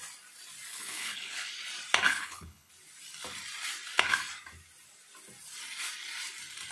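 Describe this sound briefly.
A spatula scraping and knocking against a frying pan as noodles and stir-fried vegetables are tossed and mixed.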